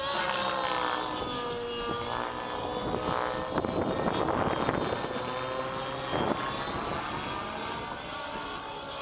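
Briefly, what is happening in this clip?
Align T-Rex 700 nitro RC helicopter in 3D flight: its two-stroke glow engine and spinning rotor blades running, the pitch rising and falling again and again as it manoeuvres.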